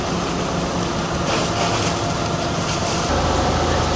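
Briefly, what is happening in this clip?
Steady engine drone with a rushing hiss from running fire-apparatus pumps and a hose stream of water.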